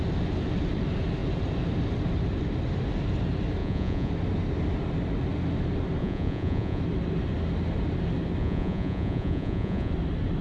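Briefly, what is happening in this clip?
A car driving, heard from inside the cabin: a steady, loud low rumble of road and engine noise.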